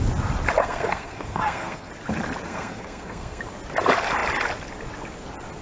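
Water splashing as a hooked pike thrashes at the surface beside the boat, in a few short splashes with the loudest about three and a half seconds in.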